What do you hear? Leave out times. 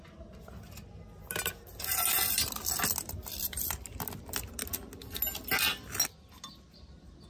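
Rusty bicycle chain and loose metal bike parts rattling and clinking as they are handled and put down.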